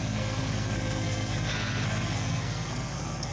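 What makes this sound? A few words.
motor grader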